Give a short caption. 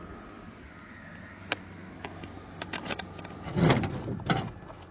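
Handling on an aluminum boat's diamond-plate deck: scattered clicks and knocks.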